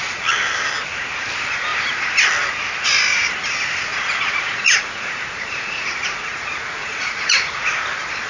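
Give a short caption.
Short, sharp bird calls, a dozen or so at irregular intervals, over a steady background hiss.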